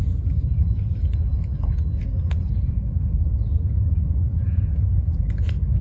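Steady low rumble of wind buffeting the microphone, with a few faint crunches of cats chewing dry kibble.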